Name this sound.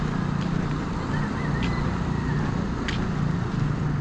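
traffic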